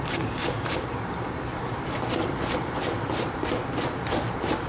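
Lint roller rolled over black cloth, its sticky sheet crackling in a string of small, irregular clicks.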